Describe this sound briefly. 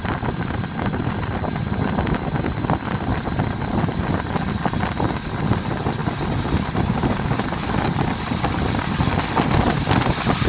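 Baldor 5 hp electric motor and its direct-drive blower wheel spinning up on a VFD, the air rush growing steadily louder as it ramps up, with a steady high-pitched whine over it. It runs smoothly with freshly replaced bearings and sounds perfectly normal, with no bearing noise.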